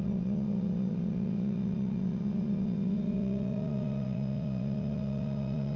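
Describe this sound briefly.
Renault Mégane Trophy race car's 3.5-litre V6 accelerating hard, its note rising.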